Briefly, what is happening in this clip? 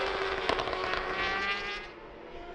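Racing motorcycle engines running at high revs as bikes pass on a circuit, the note rising and falling in pitch and swelling and fading with each pass.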